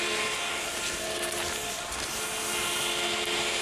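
Bank of axial fans, EC and AC motor driven, running steadily at half airflow: a quiet, even whir with faint steady hum tones.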